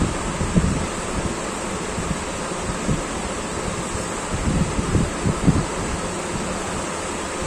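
Steady room noise and hiss with a few soft low bumps and rustles scattered through, the loudest a little after five and a half seconds in.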